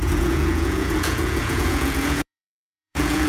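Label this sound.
snowmobile engine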